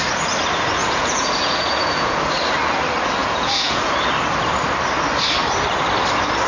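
Outdoor ambience: a steady background hiss with a handful of short high bird chirps, one every second or two.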